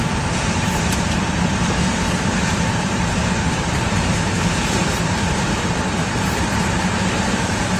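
Freight train cars (boxcars and covered hoppers) rolling past, a steady, even rumble of wheels on rail.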